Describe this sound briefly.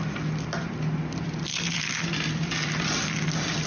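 Dry curls of shaved soap being squeezed and crumbled between the fingers: continuous crisp crinkling and crunching.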